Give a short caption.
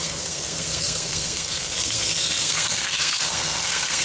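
Oil sizzling steadily around banana-leaf-wrapped seer fish shallow-frying on a cast-iron griddle, with scattered crackles as the leaves splutter in the hot oil.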